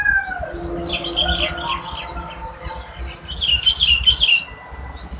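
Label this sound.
birds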